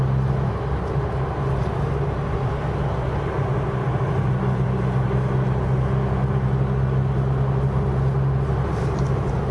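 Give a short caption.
Cabin noise inside a Corsa B 1.2 16V cruising on a motorway: the engine's steady drone with tyre and road noise.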